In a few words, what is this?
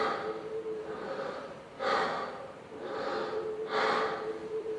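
breathing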